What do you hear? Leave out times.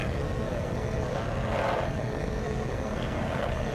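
Ultralight trike's engine running steadily at climb power, a constant drone with fixed tones. Short bursts of a voice cut in several times over it.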